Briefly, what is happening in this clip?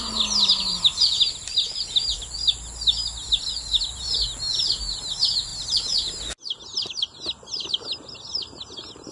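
Many newly arrived baby chicks peeping at once.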